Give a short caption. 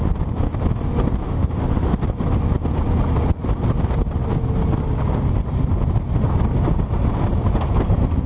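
Kawasaki Vulcan 2000's 2,053 cc V-twin engine running steadily while the motorcycle rides along the highway, with wind rushing over the microphone.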